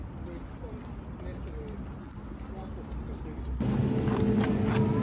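Open-air ambience with a low rumble and faint distant voices. About three and a half seconds in, it switches abruptly to a louder supermarket hum: the steady drone of refrigerated display cases, with a few light clicks.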